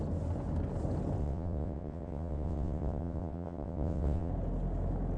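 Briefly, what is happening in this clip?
Car cruising on a highway, heard inside the cabin: a steady low rumble of tyre and engine noise, the engine hum drifting slightly up and down, with occasional faint ticks.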